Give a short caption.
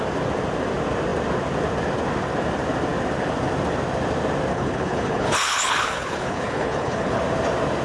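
Covered grain hopper cars of a freight train rolling slowly past on the next track, beside an idling diesel locomotive, with a continuous rail rumble.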